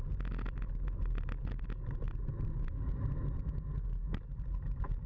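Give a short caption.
Wind buffeting the microphone of a camera riding along on a mountain bike, with frequent rattles and knocks as the bike jolts over a gravel and dirt track.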